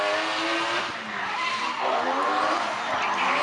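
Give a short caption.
Mazda RX-7 FD3S drift car's engine revving hard, its pitch climbing and falling again and again, over the squeal of tyres sliding sideways through a drift.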